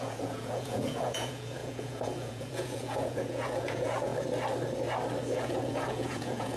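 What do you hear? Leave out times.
Wooden spoon stirring a thick, sticky cocoa and coconut-milk brigadeiro mixture in a metal saucepan: continuous dense scraping and squelching, over a steady low hum.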